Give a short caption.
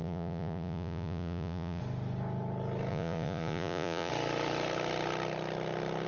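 2017 Harley-Davidson Road Glide Special's Milwaukee-Eight V-twin running under way in traffic.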